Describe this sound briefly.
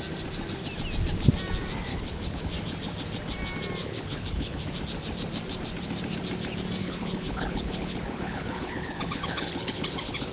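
Marsh ambience: birds calling in short chirps over a fast, high, evenly pulsing trill, with a faint low steady hum underneath.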